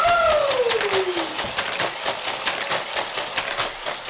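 Hot Wheels Corkscrew Crash track running: its motorized speed boosters whirring as die-cast cars clatter through them and along the plastic track in quick, irregular clicks. At the start a high tone glides down over about a second and a half.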